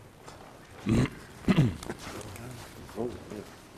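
Short wordless vocal sounds from people in a meeting room: a sharp burst about a second in, a falling voiced sound just after it, and a softer one a little past three seconds.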